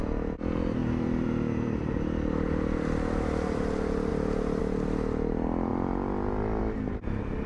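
Honda CRF250 Rally's single-cylinder engine running steadily under way through floodwater, with a hiss of water spray from the tyres in the middle. The engine note falls near the end, and the sound dips briefly twice.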